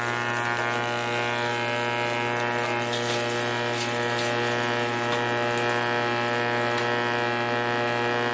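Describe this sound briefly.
Electric forage chopper-grinder (Trapp) running with a steady motor whine.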